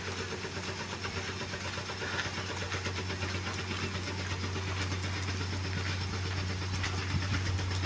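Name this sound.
vehicle engine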